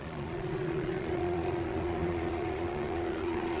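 Steady hum of the 2018 Chevrolet Sail's 1.5 L engine running at idle, heard at the front of the car, getting a little louder in the first second.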